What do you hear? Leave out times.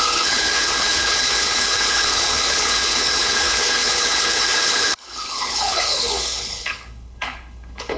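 Electric stand mixer running fast with a steady whine, beating stiff cream cheese and powdered sugar.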